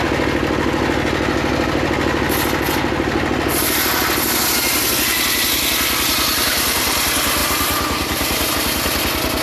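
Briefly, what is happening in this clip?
Homemade circular sawmill driven by a stationary single-cylinder diesel engine running steadily.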